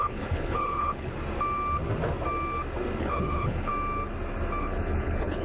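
A construction vehicle's reversing alarm beeps a single steady tone about once a second and stops about four and a half seconds in, over a low rumble.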